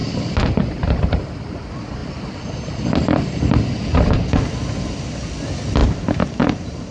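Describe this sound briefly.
Fireworks display: aerial shells bursting in an irregular run of sharp bangs, some coming in quick clusters.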